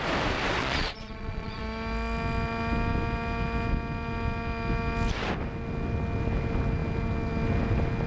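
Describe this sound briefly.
Electric motor and 10x6 folding propeller of an FX-61 Phantom flying wing in flight, heard from onboard.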